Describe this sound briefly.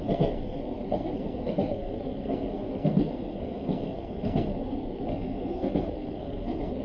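A diesel local train running along the line, heard from inside the carriage.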